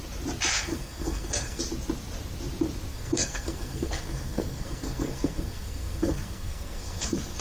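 Hand screwdriver driving a screw into a metal TV-mount bracket: scattered light clicks and ticks at irregular intervals, with a louder rustle near the end.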